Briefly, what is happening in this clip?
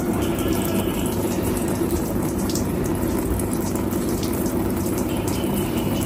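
Water running steadily, with a low, even hum underneath.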